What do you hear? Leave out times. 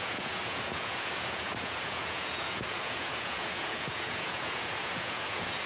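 Steady rain falling.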